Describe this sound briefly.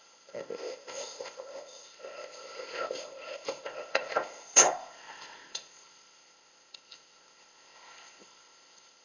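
Hand screwdriver turning a number 6 stainless steel wood screw through a metal mounting bracket into the aluminum cabinet.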